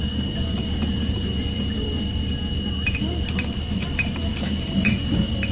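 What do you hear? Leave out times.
Light clicks and taps of tools and small metal carburetor parts being handled during a carburetor rebuild.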